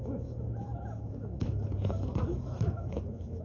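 A basketball bounced on an outdoor hard court: three loud thumps a little under halfway through, the last two close together.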